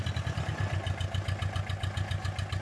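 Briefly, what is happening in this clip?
Two-cylinder diesel engine made from half of a 1.6-litre car diesel, powering a small tractor.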